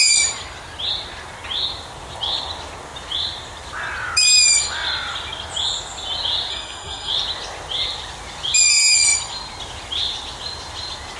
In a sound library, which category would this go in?
Soundscapes > Nature